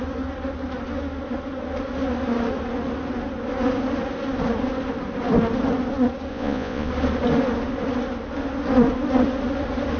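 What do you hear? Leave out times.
Many agitated honey bees from an opened hive buzzing loudly around the camera: a dense, wavering hum that swells louder here and there.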